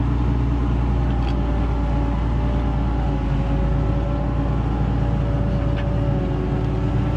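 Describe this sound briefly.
The 500 hp diesel engine of a Fendt 1050 Vario tractor running steadily under load while pulling a Farmet Softer 11 disc harrow through soil.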